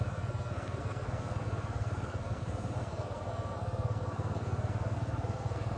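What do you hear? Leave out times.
A vehicle's engine running steadily while driving along a dirt road, with road and wind noise.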